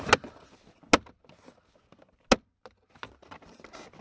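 Plastic push-pin clips snapping loose as a plastic interior side trim panel of a 2020 Ford F-350 is pried off by hand. A few sharp pops stand apart, the loudest about a second and a half apart, after brief rubbing of fingers on the plastic.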